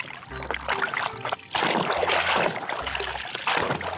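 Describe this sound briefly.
Water splashing and sloshing in a tub as a plastic toy dump truck is swished and dunked by hand, in irregular surges.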